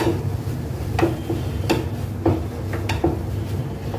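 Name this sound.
potato masher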